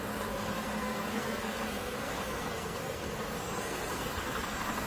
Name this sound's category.
Sound effects > Other mechanisms, engines, machines